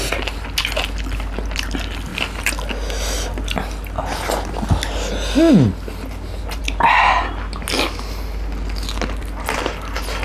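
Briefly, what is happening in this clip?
Close-miked eating: chicken curry and rice eaten by hand, with biting, chewing, wet mouth clicks and lip smacks.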